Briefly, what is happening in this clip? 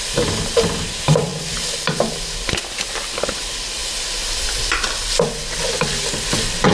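Diced carrots, celery and onion sizzling as they sauté in butter and olive oil, while a wooden spoon stirs them, scraping and knocking against the pot in scattered clicks.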